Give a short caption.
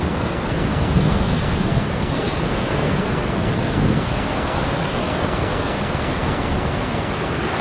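Heavy rain falling steadily.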